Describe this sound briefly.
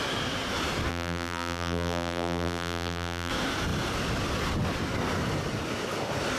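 Freight train of pocket wagons loaded with semitrailers passing close at speed: a steady rush of wheels and air with the clickety-clack of wheels over rail joints.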